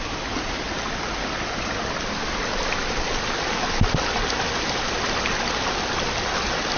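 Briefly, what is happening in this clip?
Steady rushing of running water from a small mountain stream.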